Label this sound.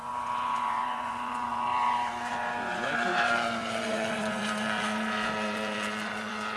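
model airplane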